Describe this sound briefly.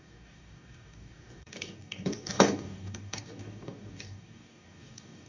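Metal parts clicking and knocking as they are handled and fitted together: a 775 DC motor, a stepper motor and a timing pulley being set against an aluminium bracket.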